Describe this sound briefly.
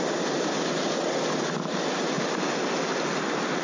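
Fast mountain-river whitewater rushing steadily over rocks in pocket water.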